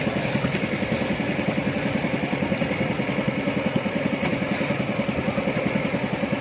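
Small single-cylinder boat engine running steadily with a fast, even throb.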